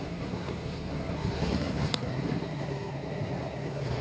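Honda Gold Wing's flat-six engine running steadily while the motorcycle cruises, heard from the handlebars with road and wind noise. A single short click sounds about two seconds in.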